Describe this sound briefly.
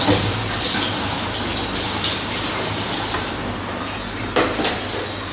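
Metal ladle clinking against an aluminium stockpot of soup several times.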